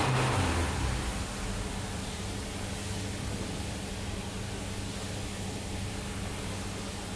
Aeroport, Barcelona, Spain - (-203) near Airport toilet
Recording of an airport toilet sounds: air blades, whistling guy, flushing water, etc...
Recorded with Zoom H4